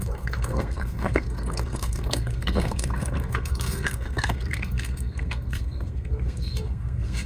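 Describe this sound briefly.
Pot of chicken broth simmering, with irregular small bubbling pops and crackles, while tomato sauce is poured into it. A steady low hum runs underneath.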